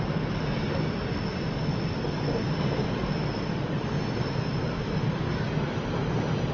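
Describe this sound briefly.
CN freight train of grain covered hoppers rolling steadily over a steel railway bridge.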